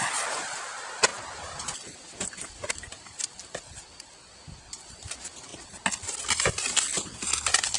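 Clear plastic stretch wrap crinkling and rustling as it is pulled off a boxed furnace, in short crackles with a few sharp clicks, quieter in the middle and busier near the end.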